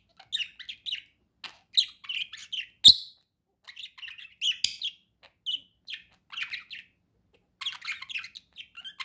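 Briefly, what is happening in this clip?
Budgerigar warbling: a near-continuous chatter of short chirps, clicks and squeaks.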